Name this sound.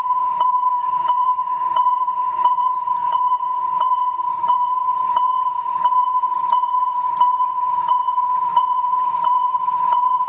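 crossing bell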